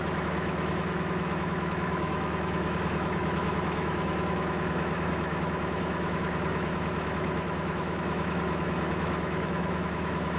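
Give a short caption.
Chinese mini lathe running at steady speed: an even motor and gear hum with a constant high whine, its spindle spinning a four-jaw chuck held in the three-jaw chuck.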